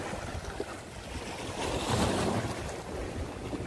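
Sea waves breaking and washing over shoreline rocks, with wind buffeting the microphone. A surge of wash swells and peaks about two seconds in.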